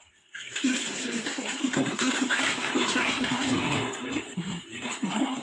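Water rushing and glugging out of a large upturned plastic water jar into a plastic dispenser container below, starting about half a second in, with air bubbling up into the jar. Near the end the flow breaks into uneven gulps.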